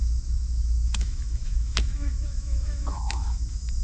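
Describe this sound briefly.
Insects droning in a steady, high, even buzz over a low rumble, with a few sharp clicks scattered through.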